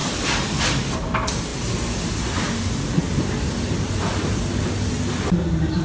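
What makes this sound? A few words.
spray nozzle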